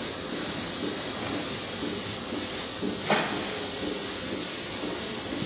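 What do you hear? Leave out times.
Steady high hiss over a low, uneven mechanical rumble from a Lely manure robot driving slowly across a rubber-covered slatted floor.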